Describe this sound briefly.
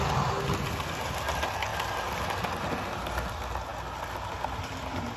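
A Bachmann HO-scale Gordon model locomotive running along its track, its small electric motor and wheels making a continuous hum.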